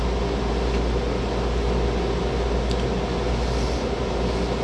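Steady low mechanical room hum, with a few faint clicks.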